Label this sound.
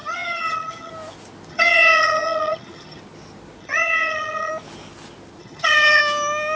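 cat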